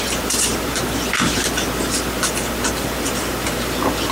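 A few faint clicks and slides of trading cards being moved through a stack one at a time, with one slightly louder snap about one and a half seconds in; otherwise near silence.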